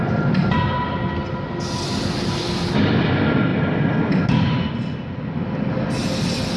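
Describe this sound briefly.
Fully hydraulic die forging hammer at work on hot steel.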